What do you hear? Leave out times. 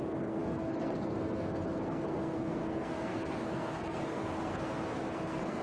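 Small electric RC airplane's brushless motor and propeller in flight, a steady whine at an unchanging pitch over a rush of wind noise.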